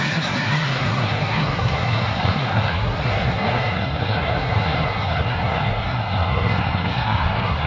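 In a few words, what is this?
jet engine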